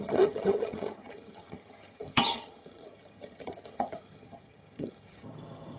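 Kitchen knife cutting through a pumpkin's rind, crunching and scraping during the first second, with one sharp knock about two and a half seconds in and a few smaller clicks after. Near the end a steady low hum takes over.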